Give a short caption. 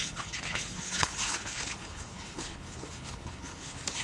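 Paper pages of a photobook being turned by hand, rustling and sliding in a few short bursts.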